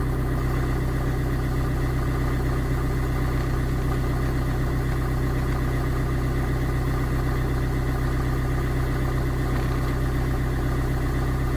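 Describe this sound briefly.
Car engine idling steadily, heard from inside the cabin.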